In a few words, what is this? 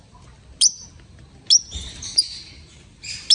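lovebird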